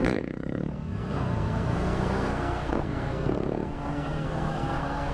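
Dirt bike engine running while being ridden on the road, at a fairly even level.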